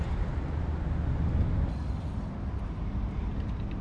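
Steady low rumble of outdoor background noise with a faint hiss, and no distinct event in it.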